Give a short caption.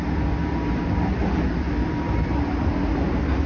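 Interior running sound of a JR 205 series 3100 electric multiple unit: wheel-on-rail rumble with the traction motors' whine, which falls steadily in pitch as the train slows.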